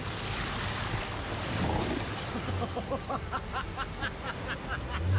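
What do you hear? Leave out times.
Toyota four-wheel drive driving through a shallow water crossing: water rushing and splashing with the engine running low underneath, and wind on the microphone.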